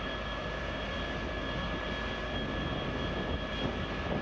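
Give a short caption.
2TE25K "Peresvet" two-section diesel-electric freight locomotive standing with its diesel engines running: a steady drone with a steady high-pitched whine over it.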